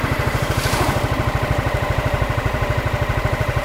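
Honda Forza 250 scooter's single-cylinder engine idling, a steady low pulsing of about a dozen beats a second.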